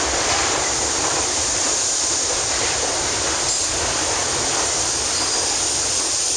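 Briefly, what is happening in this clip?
An R62A subway train on the (1) line pulling into its terminal station and rolling slowly along the platform to stop: a steady rumble and rattle of steel wheels on the rails, slightly louder as it first comes in.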